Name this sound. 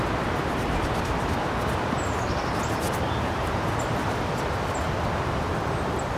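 outdoor ambience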